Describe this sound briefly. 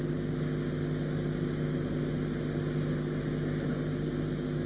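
Steady electrical hum with a faint hiss underneath, unchanging throughout.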